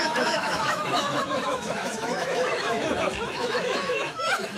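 Audience laughing and chattering in reaction to a roast joke, a steady mix of many chuckles and murmuring voices.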